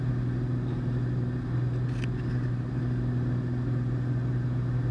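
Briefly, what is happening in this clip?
Cessna 210 Centurion's engine and propeller droning steadily in the climb.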